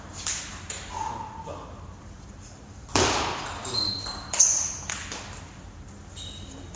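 Table tennis rally: the ball clicking off the bats and the table, with shoes squeaking on the hall floor. A louder, sharper hit comes a little before the middle, and there are broader bursts of noise about two and a half seconds in and near the end.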